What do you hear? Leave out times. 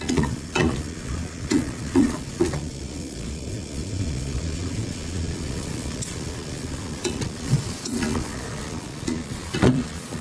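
Seasoned eggplant slices sizzling as they are stir-fried, with wooden utensils clacking and scraping against the pan.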